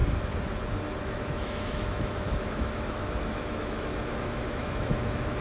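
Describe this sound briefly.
GWR Class 150 and Class 143 Pacer diesel multiple units pulling away.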